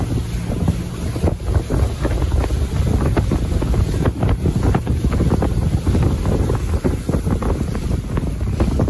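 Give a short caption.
Wind buffeting the microphone over the wash of choppy waves against the boat.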